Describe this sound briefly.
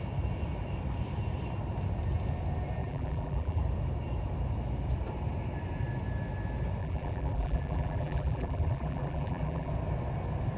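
Running noise heard inside a Class 390 Pendolino electric train at speed: a steady low rumble of wheels on rail, with a few faint steady whines above it.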